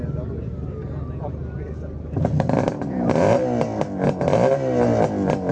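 1972 Suzuki T500 Titan's 493cc two-stroke parallel twin catching about two and a half seconds in, then revved unevenly on the throttle just after start-up.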